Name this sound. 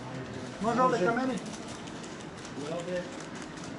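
voice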